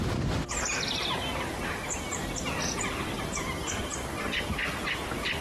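A brief low rumble, then birds singing: many short high chirps and a few quick falling trills over a faint steady background.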